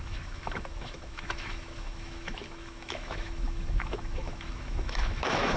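A boat engine idles with a steady hum under wind rumbling on the microphone. Near the end, a sudden loud rushing splash breaks in as a cliff jumper hits the lake water.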